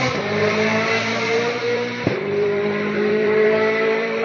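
Rally car engine pulling hard through the gears, its pitch climbing steadily. There are two upshifts, one just after the start and one about two seconds in.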